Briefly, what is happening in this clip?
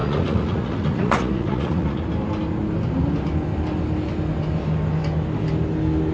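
Steady low rumble of city traffic with distant Indian chanting over it, heard as long held notes; the chanting sounds like it comes from a temple.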